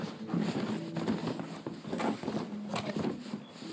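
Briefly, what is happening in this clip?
Rustling and frequent small clicks and knocks as items and packaging are handled.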